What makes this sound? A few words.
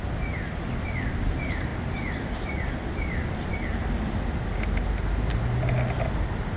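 bird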